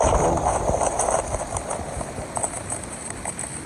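Crumpled brown kraft packing paper rustling and crinkling as it is handled, with one sharper crackle just after the start, then faint scattered crackles.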